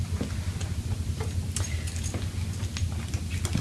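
A few faint, scattered clicks of cable connectors and plastic being handled as a cardiac output cable is plugged into a patient-monitor module, over a steady low room hum.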